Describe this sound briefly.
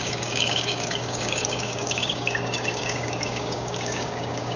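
Water swirling in a vortex down through a homemade tornado tube, draining from one 2-liter pop bottle into the other with a steady trickle and scattered drips.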